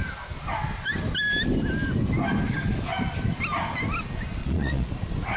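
Border Collie puppies yipping and whimpering in many short, high cries that bend in pitch, over a low steady rumble.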